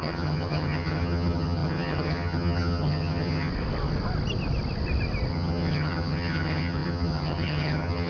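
A mixed flock of waterbirds calling: many overlapping honks, rattling calls and chatter from sandhill cranes and geese. Underneath runs a constant low rumble and a steady high-pitched hum.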